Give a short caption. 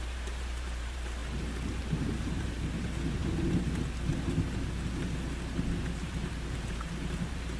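Steady rain falling.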